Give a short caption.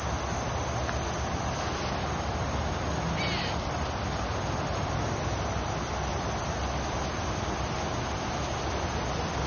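Insects give a steady, unbroken high-pitched buzz.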